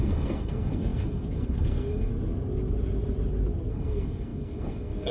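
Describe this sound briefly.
A van's engine and tyres rumbling steadily, heard from inside the cab while it drives slowly over a rough, potholed track.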